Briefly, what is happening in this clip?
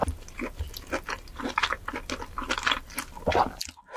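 Close-miked mouth sounds of someone eating butter-grilled lobster: dense wet chewing clicks and smacks.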